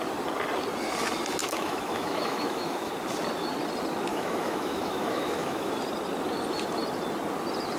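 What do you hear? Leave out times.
Outdoor countryside ambience.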